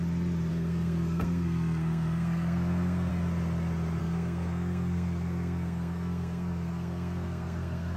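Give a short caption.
Lamborghini Aventador's 6.5-litre V12 idling steadily through its aftermarket exhaust.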